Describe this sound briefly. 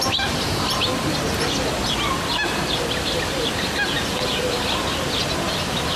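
Wild birds calling around a reedy wetland pond: a busy scatter of short, high chirps, with fainter lower calls underneath and a steady outdoor hiss.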